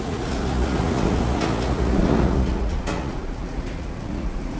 1, place des rencontres 26500 bourg-les-valence
Bourg-lès-Valence, France